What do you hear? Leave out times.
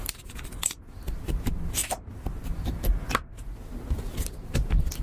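Clear slime streaked with red lipstick being stretched, folded and squeezed by hand: irregular sticky clicks, pops and crackles, some in quick clusters.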